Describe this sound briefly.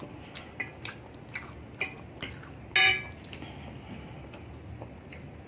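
Metal fork tapping and scraping on a glass plate while twirling noodles: a string of light clicks.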